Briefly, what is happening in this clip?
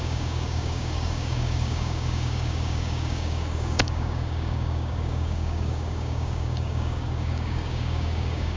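Single-engine Cessna's piston engine and propeller droning steadily, heard inside the cabin on final approach to landing, with a strong low hum and airflow hiss.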